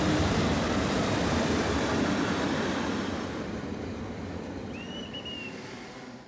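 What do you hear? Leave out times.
Electric train hauled by a Swiss Federal Railways (SBB) locomotive passing by.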